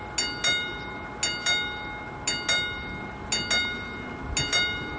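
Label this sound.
crossing bell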